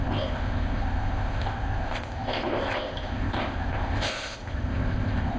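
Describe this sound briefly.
Peterbilt 320 recycling truck's diesel engine idling steadily, with knocks and clatter of carts and recyclables at its rear-loader hopper.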